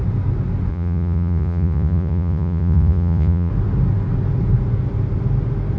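Steady road noise inside a moving car's cabin: a low, even rumble of engine and tyres on the road while driving.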